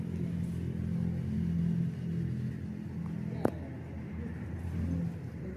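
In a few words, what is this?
vehicle engine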